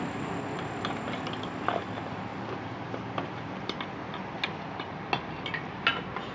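Irregular light metal clinks and taps of a ladle knocking against aluminium stew pots, growing more frequent in the second half, over a steady background hiss.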